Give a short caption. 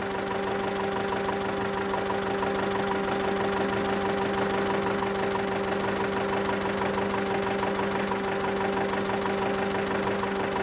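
Vintage two-cylinder engine running steadily at an even idle, with a steady hum and a fast regular beat.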